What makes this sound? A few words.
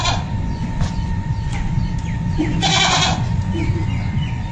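farm animal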